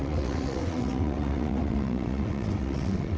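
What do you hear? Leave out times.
An MTR M-Train electric multiple unit braking into a station, heard from inside the car: the traction motors' whine falls steadily in pitch as the train slows, over the rumble of the running gear.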